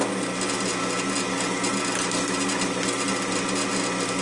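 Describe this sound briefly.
Drill press running steadily as its 3/16-inch bit drills down into a threaded hole in a cast-iron engine cylinder to bore out a stuck fastener that an easy out would not shift.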